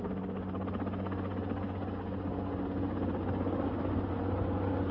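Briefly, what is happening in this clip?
Sikorsky S-76 helicopter's twin turbine engines and rotors running steadily as it hovers with a sling load on a long line, growing slowly louder.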